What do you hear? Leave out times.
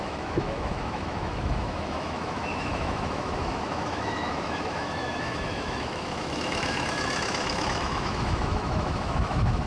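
Outdoor street ambience.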